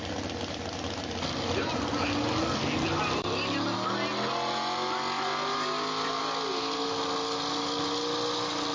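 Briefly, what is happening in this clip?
Pro stock 4x4 pulling truck's engine revving up hard as the truck starts its pull and holding at high revs, with the pitch wavering, while it drags the weight sled down the track.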